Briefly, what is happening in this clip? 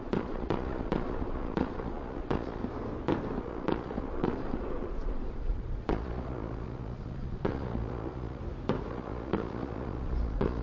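Aerial firework shells bursting at a distance: a string of about twenty sharp bangs at irregular intervals, sometimes two or three close together.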